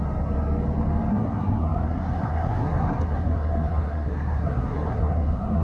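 Car engine and road rumble heard from inside the cabin while driving in traffic. The engine note climbs slowly, drops briefly about two and a half seconds in, then climbs again.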